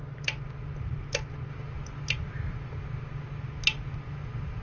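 Ratchet wrench clicking one notch at a time, five separate clicks about a second apart, as short strokes tighten a new oil filter on a motorcycle engine. A steady low hum runs underneath.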